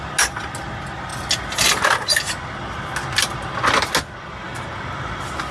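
Several sharp clicks and knocks of a mug and coffee-maker parts being handled while coffee is made, the loudest a little over three and a half seconds in, over a steady low hum.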